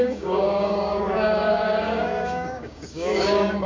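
Men's voices singing their old school anthem together, with long held notes and a short break about three seconds in; some of the singers are struggling to recall the words.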